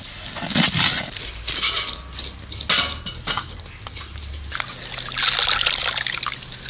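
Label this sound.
water splashing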